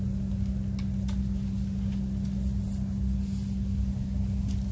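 A small engine running with a steady low drone, with a few faint clicks.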